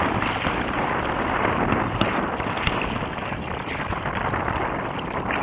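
Choppy waves slapping and splashing against a kayak's bow, with spray crackling onto the camera, over a steady rush of strong wind on the microphone.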